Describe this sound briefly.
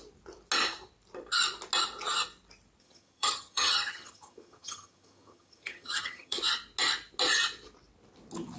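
A metal spoon clinking and scraping against a plate as curry and rice are scooped up, in short, sharp, irregular strikes, some coming two or three in quick succession. Quiet chewing fills the gaps between.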